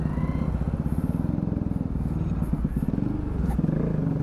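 Bajaj Pulsar NS200's single-cylinder engine running through an Akrapovic slip-on exhaust on a freshly fitted stainless-steel bend pipe, a deep, solid exhaust note at low riding speed. It gets louder near the end as the bike pulls away.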